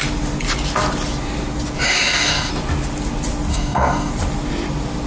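Tarot cards being handled on a desk: a brief rustle near the middle and two soft knocks, the louder about three and a half seconds in, over a steady low hum.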